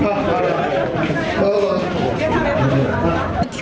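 Several people talking over one another, with someone urging "come on, don't be afraid".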